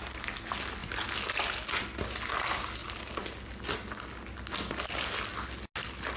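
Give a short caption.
Hands kneading, stretching and squeezing a large mass of glossy slime: wet squishing with dense, irregular small pops and crackles.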